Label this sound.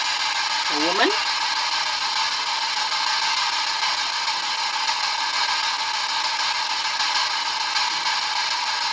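background noise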